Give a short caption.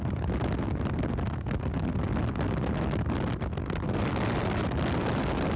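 A voice holds a long sung note with a wavering pitch.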